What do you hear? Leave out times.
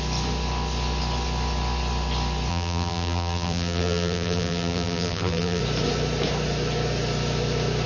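150-watt high-pressure sodium floodlight running at full brightness, giving a steady low electrical hum.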